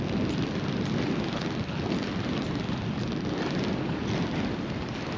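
Strong wind blowing across the microphone, a loud, steady rush, with choppy lake water washing against the stony bank.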